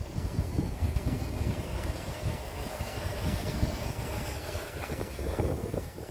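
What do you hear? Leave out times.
An engine running with a low, uneven rumble.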